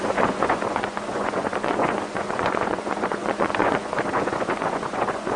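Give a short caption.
Wind buffeting the microphone and the rush of water off a 1985 Sea Sprite speedboat running fast, with a steady engine hum underneath.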